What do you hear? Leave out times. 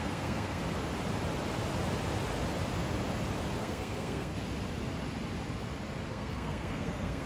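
Ocean surf breaking on a rocky shore, a steady, even rush of noise without pause.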